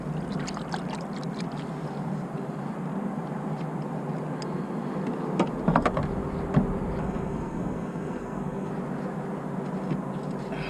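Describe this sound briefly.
Light clicks and a couple of sharper knocks of fishing gear being handled aboard a kayak, over a steady outdoor hiss with a faint hum and some low wind rumble on the microphone.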